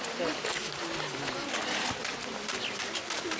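Boys' voices in the background with a bird cooing, and a few sharp knocks of a football being kicked on a dirt road. The loudest knock comes about two seconds in.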